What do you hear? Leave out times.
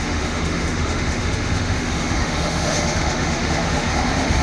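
Chevy C1500 pickup's engine idling steadily, heard at the rear of the truck through its exhaust: a steady low rumble.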